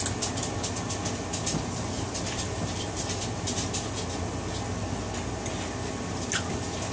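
Steady room noise with a low hum, dotted with scattered light clicks and ticks.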